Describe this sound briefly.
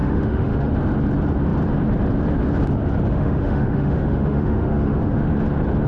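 Honda VFR1200X's V4 engine running steadily at highway cruising speed, with a constant rush of wind and road noise. It stays even and loud, with no change in pitch.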